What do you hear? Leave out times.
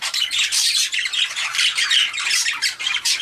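A flock of budgerigars chattering and squawking, many birds calling at once in a dense, unbroken warble.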